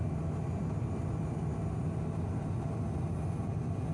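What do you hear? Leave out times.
Cabin noise inside a Cessna Citation XLS business jet on final approach: a steady, loud rumble of airflow and its twin turbofan engines.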